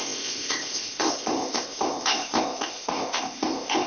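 A metal spatula scraping and stirring chopped onions in an aluminium kadai, about four strokes a second, over a steady sizzle of the onions frying in oil. The stirring stops near the end, leaving the sizzle.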